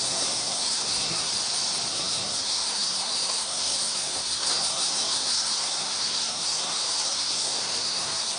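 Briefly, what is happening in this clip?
Steady high-pitched chorus of insects in grassland.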